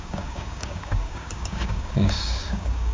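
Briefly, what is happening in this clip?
Computer mouse and keyboard clicks, scattered and irregular, as edges are selected one by one in Blender, over a low steady hum.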